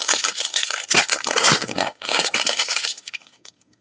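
Foil wrapper of a Prizm Euro 2016 trading-card pack crinkling and tearing as it is ripped open by hand, a dense crackle with sharp snaps that pauses briefly about two seconds in and stops a little after three seconds.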